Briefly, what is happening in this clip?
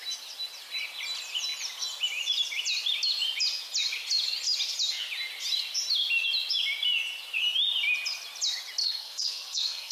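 Birds chirping.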